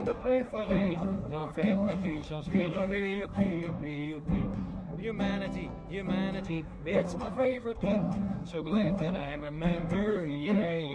Brussels, Place de Moscou, Real Democracy Now Camp, a singer.